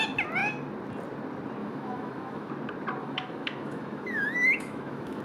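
Rose-ringed parakeet calling: three quick short calls that sweep down and up in pitch, a few soft clicks, then a longer call and a sharp falling call near the end, over a steady background hiss.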